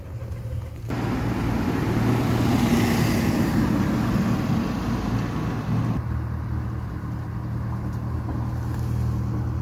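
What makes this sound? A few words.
car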